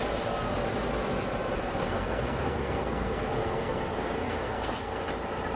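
Pickup truck engine running steadily, with no change in revs, as the stuck truck is pulled out of deep mud by a winch line.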